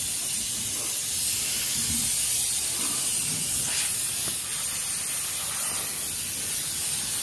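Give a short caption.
Compressed air hissing steadily from an air blow gun, blowing dust off a bare truck cab during paint prep. A few light knocks.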